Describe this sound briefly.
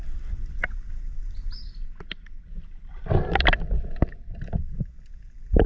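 Muffled underwater sound of a spearfishing diver in shallow water: a steady low rumble of water moving past the camera, broken by irregular knocks and bumps as he handles the spear shaft and the speared mangrove snapper.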